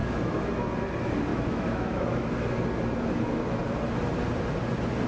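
Steady, loud rumbling noise of a railway station platform, with a faint steady whine in it.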